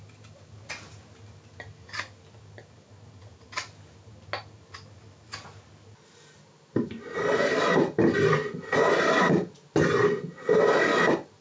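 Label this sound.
hand plane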